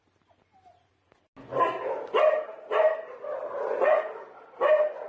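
Dog barking repeatedly, about seven barks in quick succession, starting about one and a half seconds in.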